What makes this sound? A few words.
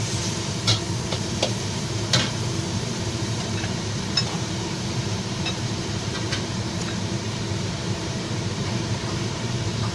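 stir-fry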